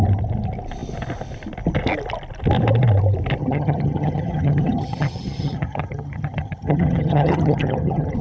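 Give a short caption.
A diver breathing underwater through a regulator.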